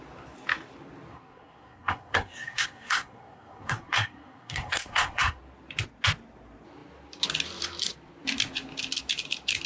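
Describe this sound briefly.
Small magnetic balls clicking and snapping against each other in sharp, irregular clicks, sometimes single and sometimes in quick clusters.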